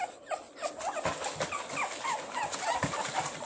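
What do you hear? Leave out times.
A litter of pug puppies whining together, many short high cries overlapping, most of them falling in pitch, with scattered clicks among them.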